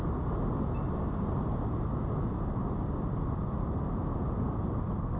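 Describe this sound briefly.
Motorcycle engine running steadily under way, with road and traffic noise.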